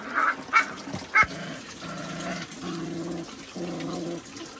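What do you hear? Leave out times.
A puppy yipping and whimpering: a few short sharp cries.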